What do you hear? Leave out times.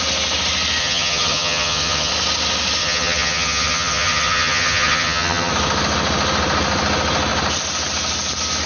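Circular saw of a small sawmill, driven by a stationary engine that runs steadily throughout, ripping lengthwise through logs in several passes. Each cut adds a loud hiss and a thin whine over the engine drone, and these ease off between passes.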